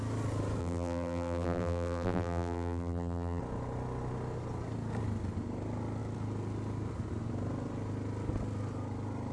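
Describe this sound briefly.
Yamaha Grizzly 660 ATV's single-cylinder engine running while riding a trail.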